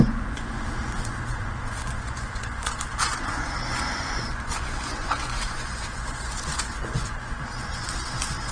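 One short knock as a small wooden-handled ink blending tool is set down on the craft table, then faint rustling and light ticks of paper being handled and pressed down.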